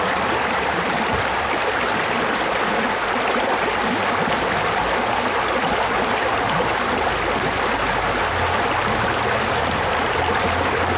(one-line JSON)
{"title": "Holmfirth, Holmfirth, West Yorkshire, UK - WLD 2015 River Holme at night", "date": "2015-07-18 23:56:00", "description": "Sitting next to the river for a few minutes to listen to the stream and watch the bats.", "latitude": "53.57", "longitude": "-1.78", "altitude": "147", "timezone": "Europe/London"}